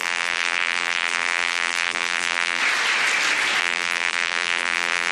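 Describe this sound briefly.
An audience applauding steadily.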